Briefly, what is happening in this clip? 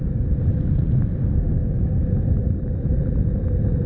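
Airflow from paraglider flight buffeting the camera's microphone.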